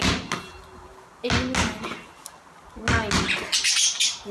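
Basketball thrown against a wall and caught in quick rounds, each a cluster of sharp slaps as the ball hits the wall, the ground and the hands, about every one and a half seconds. A boy's voice calls out briefly with each round, counting the throws.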